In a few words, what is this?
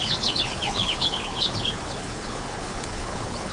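bird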